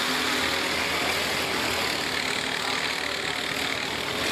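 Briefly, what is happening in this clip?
Several four-stroke racing kart engines running at race pace.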